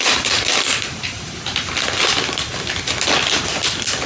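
Plastic potato chip bag crinkling as it is torn open at the notch: a dense run of sharp crackles in the first second, then softer, scattered crinkles.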